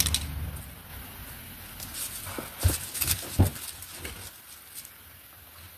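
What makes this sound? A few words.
beads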